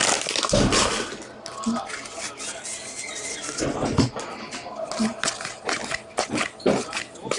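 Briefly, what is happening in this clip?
A foil card pack being torn open.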